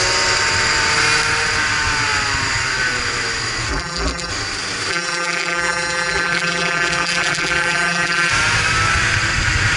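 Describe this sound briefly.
Rotax Max 125 cc two-stroke kart engine heard from onboard the kart.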